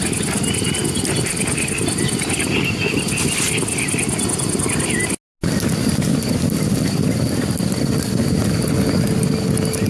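Evening insects chirring steadily at a high pitch over a wood campfire crackling with sharp pops. The sound drops out completely for a moment about halfway.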